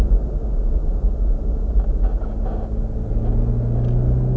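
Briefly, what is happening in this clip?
Ferrari F430 Spider's V8 engine running on the road.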